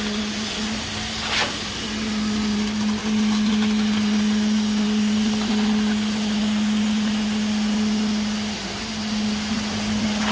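Concrete-pouring machinery running with a steady, constant hum over a noisy wash, with two short sharp knocks, one about one and a half seconds in and one near the end.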